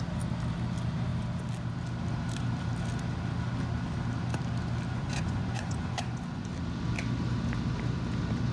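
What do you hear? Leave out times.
Pit bull gnawing on a bully stick.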